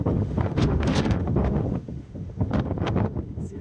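Wind buffeting the camera microphone in gusts, a rough rumbling noise that is strongest in the first two seconds and eases after that.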